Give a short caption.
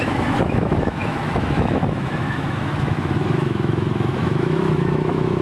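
Motorcycle taxi's engine running under way, heard from the passenger seat, its note drifting up and down with speed over steady road and wind noise.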